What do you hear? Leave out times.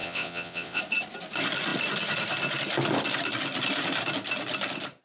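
Wire balloon whisk beating cream in a glass bowl by hand, the wires rattling fast and steadily against the glass as the cream is whipped.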